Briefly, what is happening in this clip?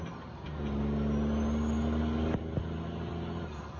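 Heavy diesel truck engine heard from inside the cab, pulling through the gears.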